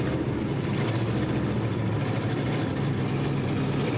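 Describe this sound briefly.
1955 Chrysler Hemi V8 running loudly, heard from inside the cabin. It holds a steady pitch.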